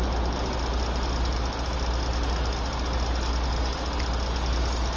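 Semi-truck's diesel engine idling, a steady low rumble heard inside the cab.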